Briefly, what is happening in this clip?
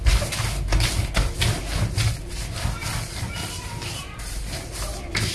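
Gloved hands rolling a log of lard pastry dough back and forth on a silicone baking mat, making soft rubbing swishes with each irregular stroke.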